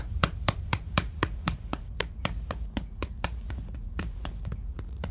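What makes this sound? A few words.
hand pat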